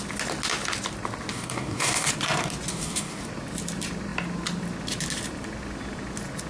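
Small plastic wrapping crinkling and crackling between the fingers as it is peeled off a small truck, in short irregular spells about a half, two and five and a half seconds in, with lighter crackles near the end.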